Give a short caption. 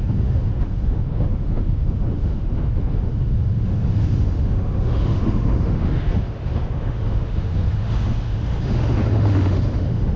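Small motorcycle's engine running steadily while riding at low speed, with wind buffeting the microphone.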